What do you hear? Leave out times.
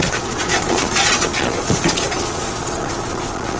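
Puppies scuffling and shuffling through wood-shaving bedding, with occasional short whimpers and sudden knocks, over a steady low hum.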